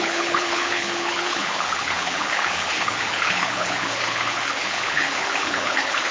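Water steadily trickling and splashing into a garden pond, a continuous patter with tiny drips.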